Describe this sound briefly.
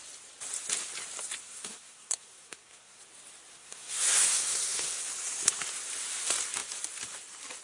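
Dry bamboo leaf litter rustling and crunching underfoot and as plants are handled, with scattered snaps and crackles.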